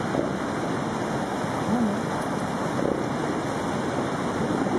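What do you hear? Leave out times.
Fast-flowing creek rushing over rocks: a steady, loud rush of white water.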